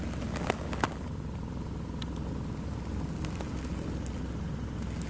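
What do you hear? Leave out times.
Hyundai Sonata 2.4 GDI four-cylinder engine idling steadily, heard from underneath the car along the exhaust pipe.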